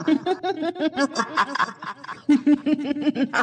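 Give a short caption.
A woman's high-pitched cackling laugh in rapid, repeated 'hihihi' notes: the kuntilanak ghost laugh of Indonesian horror.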